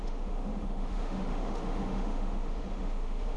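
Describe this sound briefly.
Wind buffeting the microphone of a handlebar-mounted action camera on a moving bicycle, with tyre noise from the road.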